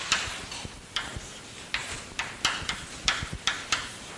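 Chalk on a blackboard while writing: a quick, irregular run of sharp taps and short scratchy strokes, about three or four a second.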